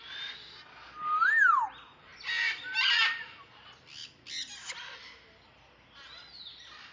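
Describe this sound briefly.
Parrots calling: a run of clear whistles that glide up and down, mixed with short harsh squawks.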